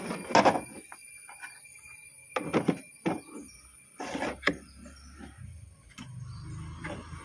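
Hands handling the plastic seat base and a seat-open plunger switch of an electric scooter: a few sharp plastic knocks and rattles, then a low scraping rub near the end, over a faint steady high whine.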